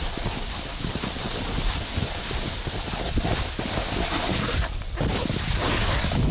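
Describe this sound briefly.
Snowboard riding over snow: the board's base and edges scrape and hiss with a run of rough knocks and clatters over bumps, mixed with wind on the microphone.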